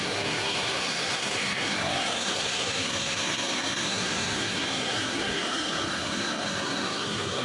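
Distant engine noise, a steady rush with a faint whine slowly falling in pitch, setting in suddenly at the start and easing off a little toward the end.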